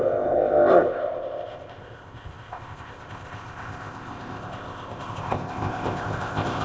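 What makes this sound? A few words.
steam train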